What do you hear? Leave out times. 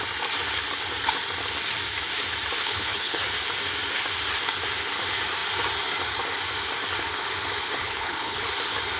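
Sunflower seeds roasting in a hot metal pot, sizzling as they are stirred with a wooden spoon, with a dense patter of seeds rattling and scraping against the pot.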